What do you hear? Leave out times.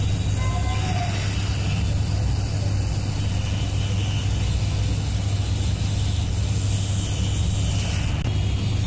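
SMD hot-air rework station blowing steadily, a low hum under an airy hiss, as it reflows solder to fit a tiny surface-mount resistor onto a TV mainboard.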